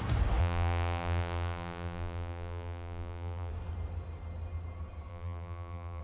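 A car driving past, its engine and tyre noise swelling about half a second in and then slowly fading, over a steady low rumble.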